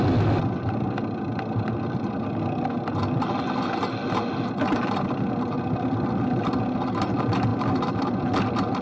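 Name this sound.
traffic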